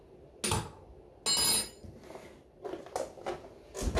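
Kitchen dishes and utensils knocking and clinking on the counter: a few separate knocks, with one louder ringing clink about one and a half seconds in.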